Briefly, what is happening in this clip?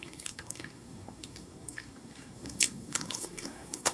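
Close-miked chewing and crunching of chocolate ice cream cake, a string of short, irregular crisp clicks with softer mouth sounds between them.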